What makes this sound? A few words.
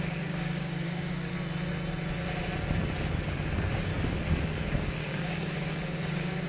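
drone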